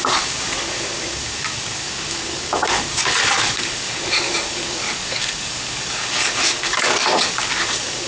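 Thick, glossy laminated pages of an LP-sized lyric booklet being turned and handled: a brief paper rustle and slide about two and a half seconds in, another about six and a half seconds in, and a few faint taps between.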